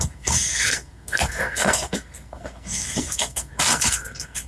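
Plastic and cardboard toy packaging being handled, rustling and crinkling on and off with a few small clicks.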